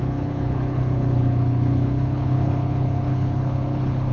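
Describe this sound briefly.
Side-by-side off-road vehicle's engine running steadily at trail speed, heard from the driver's seat as a constant low drone.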